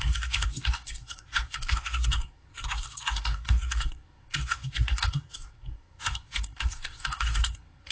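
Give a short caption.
Computer keyboard typing: quick runs of key clicks broken by short pauses.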